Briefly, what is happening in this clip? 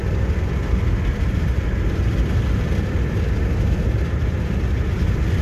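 Steady low rumble of a car's road, tyre and engine noise heard from inside the cabin while driving at a constant speed.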